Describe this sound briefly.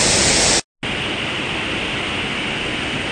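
Steady rush of fast-flowing water, like a mountain river or waterfall.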